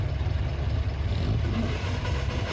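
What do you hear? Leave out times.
Vintage car's engine running at low revs as it climbs a grassy trial section, a steady low thrum.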